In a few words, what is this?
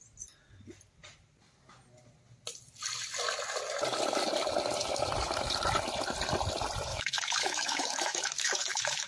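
pouring water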